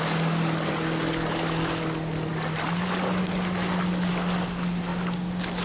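Yamaha 110 hp four-stroke jet engine of a small RIB running at speed, a steady drone that steps up slightly in pitch about two and a half seconds in and slowly fades as the boat draws away.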